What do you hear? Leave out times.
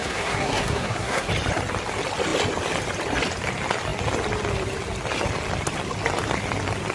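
Rain and floodwater making a steady wash of noise.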